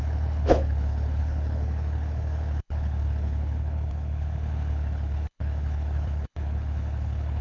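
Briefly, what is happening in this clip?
Massey Ferguson tractor's diesel engine running steadily as it pulls a cultivator through the field, a low even drone. The sound cuts out briefly to silence several times, and there are a couple of short clicks.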